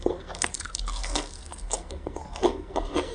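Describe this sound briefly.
Close-miked biting and chewing of crispy fried chicken, the coating crunching in quick sharp crackles.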